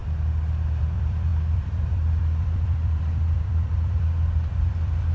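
Steady low drone of a car's engine and tyres, heard from inside the moving car.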